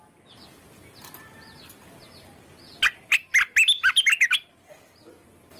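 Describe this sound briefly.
Bulbul (merbah) singing.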